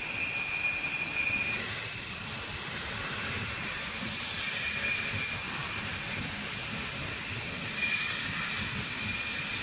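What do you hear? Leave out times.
Steady high jet-turbine whine over a constant rushing hiss.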